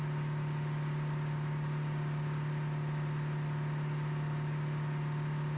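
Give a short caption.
Old belt-driven circular sawmill running: the drive and the spinning head saw make a loud, steady hum that holds the same pitch throughout, with no change in load.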